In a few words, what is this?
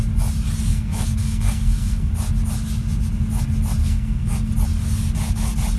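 pencil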